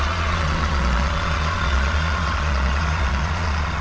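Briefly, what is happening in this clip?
Chevrolet C6500 medium-duty truck's engine idling steadily.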